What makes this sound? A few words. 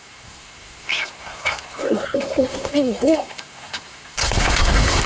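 goat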